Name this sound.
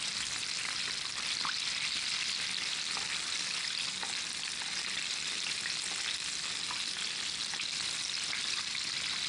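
frying chicken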